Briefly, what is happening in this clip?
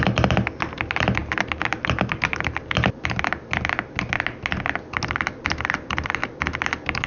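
Fast, continuous typing on a Dareu EK75 Pro mechanical keyboard with linear switches and well-tuned stabilizers, giving a creamy, thocky keystroke sound.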